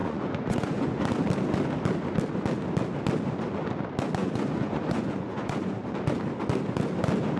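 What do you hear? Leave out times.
Mascletà firecracker barrage: salute shells and firecrackers going off in a dense, unbroken string of rapid bangs.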